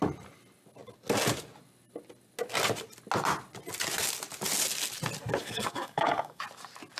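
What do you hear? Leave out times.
Clear plastic wrapping torn and crinkled off a small cardboard trading-card box, in irregular spurts of rustling mixed with light clicks and knocks of the box being handled.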